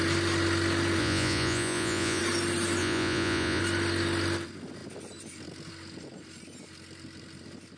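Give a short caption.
Tractor engine driving a backhoe attachment, running at a steady raised speed with a constant drone that shifts slightly in pitch as the hydraulics take load, with a few sharp knocks.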